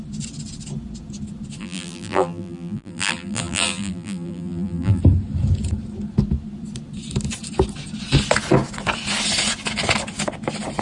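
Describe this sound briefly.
Felt-tip marker scratching and scraping on paper as a drawing is coloured in, with scattered sharp clicks, over a steady low hum.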